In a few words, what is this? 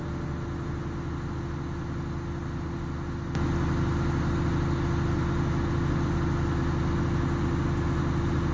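diesel engine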